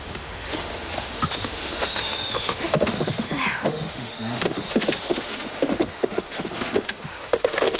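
A wounded river otter squealing and chirping, with thin high whistles in the middle and then a run of short cries; the otter has been shot.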